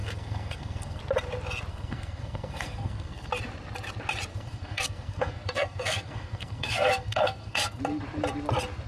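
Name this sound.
spoon on pot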